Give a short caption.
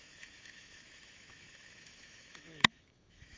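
Radio-controlled truck's motor whining in stretches, cutting out and starting again as it climbs a gravel pile.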